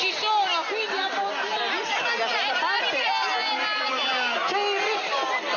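Crowd chatter: many voices talking and calling out at once, high-pitched voices among them, with no single voice standing out.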